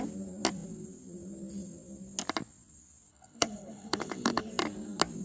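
Steady high-pitched drone of night insects, over a low, sustained voice chanting in the background. About a dozen sharp clicks are scattered through it, several of them close together in the middle.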